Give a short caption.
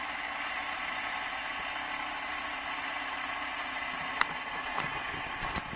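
Fidget spinner spinning on a tabletop, its bearing giving a steady whir.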